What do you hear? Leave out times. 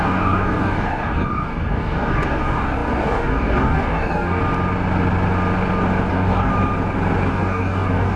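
1999 SkyTrak 10054 telehandler's diesel engine running steadily.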